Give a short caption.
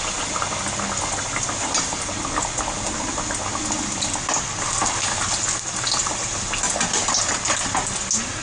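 A stuffed dough parcel deep-frying in hot oil: steady sizzling with scattered sharp crackles and pops.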